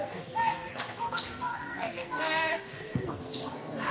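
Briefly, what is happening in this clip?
Players and spectators calling and shouting across an open football pitch.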